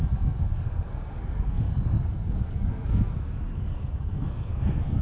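Wind buffeting the microphone as a low, rough rumble, with the faint, steady high whine of an E-flite Turbo Timber's electric motor and propeller as the plane comes in on its landing approach.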